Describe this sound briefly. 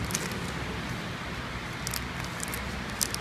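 Flow packaging machine for baked biscuits running with a steady low hum, over which come scattered sharp clicks and crinkles of the plastic film wrappers.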